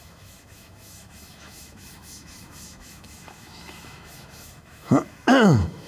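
Blackboard duster rubbing chalk off a chalkboard in quick back-and-forth strokes, about four a second. Near the end, two loud short sounds from a person's throat, falling steeply in pitch.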